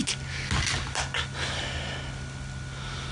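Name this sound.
clicks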